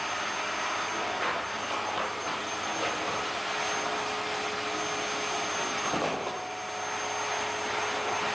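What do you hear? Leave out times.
Canister vacuum cleaner switching on abruptly and running steadily with a high whine.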